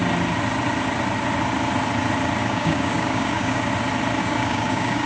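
Steady mechanical hum with an even hiss and no distinct events.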